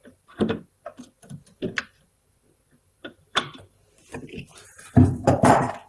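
Wrench working the plastic nut at the bottom of a toilet's fill valve under the tank: scattered light clicks and knocks, then a louder clatter of several knocks about five seconds in.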